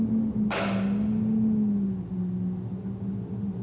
Poznan, Piatkowo district, ul. Mateckiege, hallway - air vent
recorded through an air vent. wailing wind, sparse sounds or the outside world. cracks come from expanding plastic bottles that were flattened a few minutes earlier.
6 September 2013, 12:02